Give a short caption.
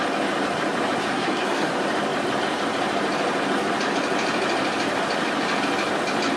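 Steady mechanical drone of a running machine, unchanging throughout, with a few faint high ticks now and then.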